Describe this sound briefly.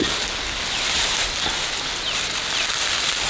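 Grass and foliage rustling.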